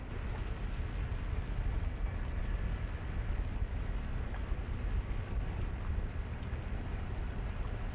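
Steady low rumble with a hiss above it, typical of wind and rain noise on the microphone. No single event stands out.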